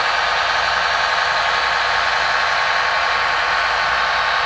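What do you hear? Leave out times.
Märklin HO-scale DB class 648.2 diesel railcar model running, its onboard sound decoder playing a steady diesel engine sound through a small speaker.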